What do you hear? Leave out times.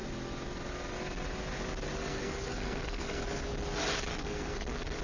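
A high-performance car engine driven hard on a race track, its note repeatedly climbing under acceleration and dropping off, with a few sharp swoops in pitch.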